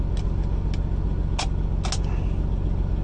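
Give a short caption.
A handful of sharp plastic-and-metal clicks as the safety and action of a 3D-printed KG-99 (Tec-9 style) pistol are worked by hand. Under them runs the steady low hum of an idling semi-truck diesel engine.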